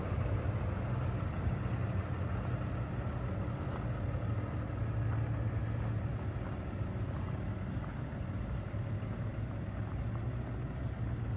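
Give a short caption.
Cummins ISB six-cylinder diesel of a 2017 International 4300 rollback truck idling steadily.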